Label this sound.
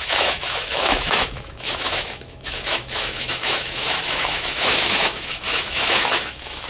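plastic bag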